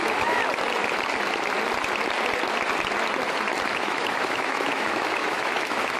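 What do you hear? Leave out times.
Audience applauding steadily and loudly in a concert hall.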